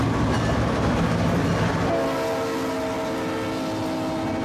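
EMD SD38-2 diesel locomotives pass close by with their non-turbocharged V16 engines running, followed by freight cars rolling past over the rails. A steady multi-note locomotive horn sounds from about two seconds in.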